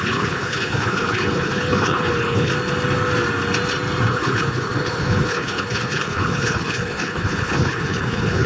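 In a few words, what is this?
tractor and baler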